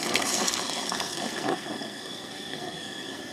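Eggs sizzling and crackling as they are poured into hot oil in a nonstick skillet. The sizzle starts sharply and loud, then settles and slowly fades.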